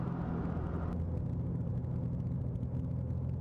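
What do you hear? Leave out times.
A 1964 MGB roadster's four-cylinder engine running steadily as the car drives along, with road noise.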